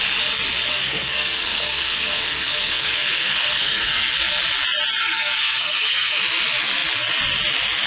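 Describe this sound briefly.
Electric animal clippers running steadily, shaving fur from around a dog's wounds, heard as an even buzzing hiss.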